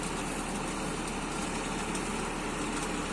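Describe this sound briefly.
Tractor diesel engine running steadily under load while driving a Jaysan JRB310 round baler that picks up and rolls straw, its rollers and pickup running.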